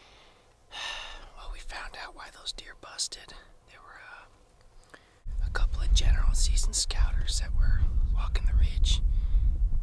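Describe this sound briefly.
Hushed whispering between two people.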